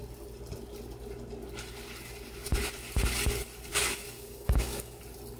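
Raw cane sugar being poured and weighed on a kitchen scale: a few sharp knocks and taps of the bag and container, the loudest about four and a half seconds in, with a brief rustling hiss about three and a half seconds in.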